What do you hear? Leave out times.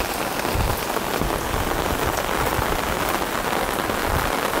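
Steady rain falling, an even hiss with scattered fine drop ticks.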